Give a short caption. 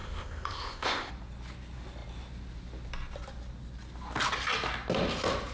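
Handling sounds of a Cisco Meraki MC74 IP desk phone, its handset and packaging being unpacked and set down on a wooden desk: scattered clicks, knocks and plastic rattles with a few sharper taps, over a faint steady hum.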